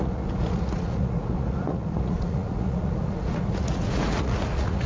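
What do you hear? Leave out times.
A large painting board handled and set onto a wooden tabletop easel: a few light knocks and rustles.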